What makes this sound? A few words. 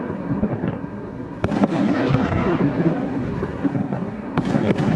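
fireworks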